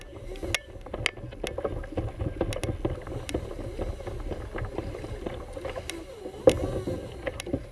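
Water slapping and splashing against a moving pedal kayak's hull, with wind rumbling on the microphone and scattered sharp clicks and knocks, one louder knock near the end.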